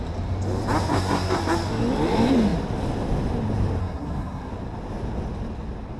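Quad bike engine running under way, revving up and back down about two and a half seconds in; the sound then gradually fades.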